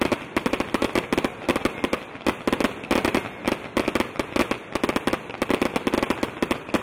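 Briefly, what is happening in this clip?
Fireworks display.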